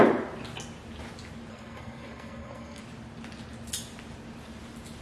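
Eating sounds from a seafood boil: shrimp being peeled by hand and eaten, with small wet clicks, one sharp thump just after the start and a smaller sharp click about four seconds in.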